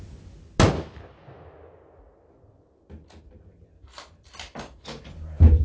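A single hunting-rifle shot about a second in, its report fading out over about a second. Small clicks follow, then a heavy thump near the end.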